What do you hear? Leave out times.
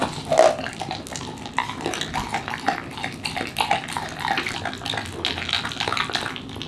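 Welsh corgi eating raw chicken: wet licking, smacking and chewing, with small irregular clicks of teeth on the meat.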